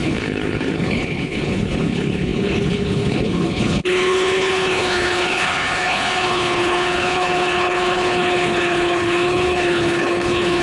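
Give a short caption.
Motorcycle engines running during a group ride, the nearest engine's pitch rising and falling with the throttle.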